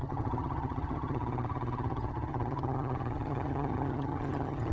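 Royal Enfield Himalayan's single-cylinder engine running at low revs while riding off-road, a steady, even pulsing beat that shifts slightly near the end.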